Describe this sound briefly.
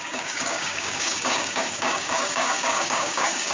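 Ground red chilli chutney paste sizzling in hot oil in a steel kadai, with a spoon scraping and clinking against the pan as it is stirred.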